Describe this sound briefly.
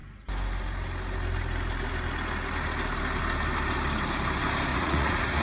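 Truck engine running on the road.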